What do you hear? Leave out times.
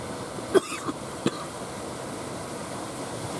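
Rough sea surf and wind making a steady rushing noise that swells gently a couple of times.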